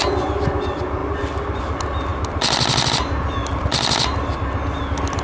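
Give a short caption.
Sony A99 II shutter firing in high-speed continuous bursts: five short bursts of rapid clicks.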